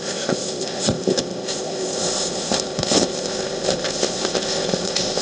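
Digging in forest ground to free a long buried piece of iron: rustling and tearing of soil and roots, with a few sharp knocks, two of them loud, about a second in and near the end.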